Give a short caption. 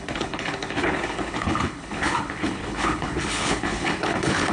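Cardboard figure box with a clear plastic window being handled and opened.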